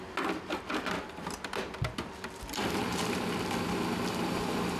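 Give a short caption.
A few sharp plastic clicks and knocks as the food processor is handled.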